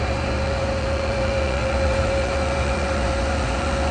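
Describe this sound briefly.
TOS-Kuřim FNK 25A milling machine's table feed drive running at its minimum feed rate of 14 mm per minute: a steady electric hum with one constant tone above it.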